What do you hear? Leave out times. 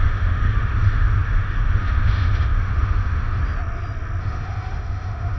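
Wind rushing over a camera microphone on a paraglider in flight.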